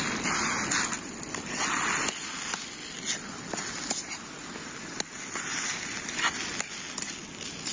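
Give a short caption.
Food sizzling and crackling in a pan, a steady hiss with scattered sharp pops.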